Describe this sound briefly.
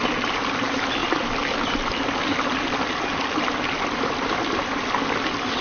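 Steady rush of a trickling stream.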